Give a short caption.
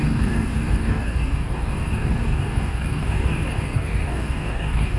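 Harley-Davidson V-twin motorcycle engines running at low revs as learner riders ease off slowly in first gear.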